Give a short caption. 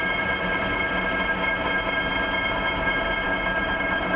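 Metal lathe turning a large aluminium pulley.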